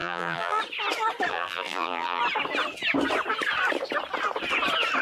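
A flock of hens clucking and chattering without pause as they feed, with many short clicks of beaks pecking at corn grits in a basin.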